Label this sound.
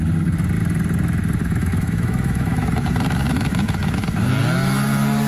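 snowmobile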